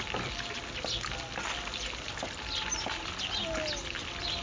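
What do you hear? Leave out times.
Cleaver knocking on a wooden chopping board while dicing tomatoes, in short, irregular knocks. Birds chirp faintly in the background.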